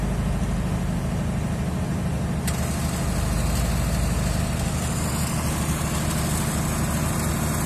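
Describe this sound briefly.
Heavy machinery engine idling steadily with a low, even hum.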